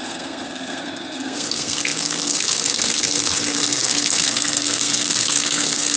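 Water starts running from a hose and faucet into a concrete utility sink about one and a half seconds in and builds to a steady splashing hiss, flushing the lines of a newly installed well pump. A steady low hum from the water system runs underneath.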